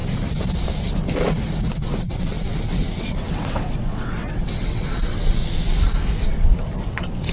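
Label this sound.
spray can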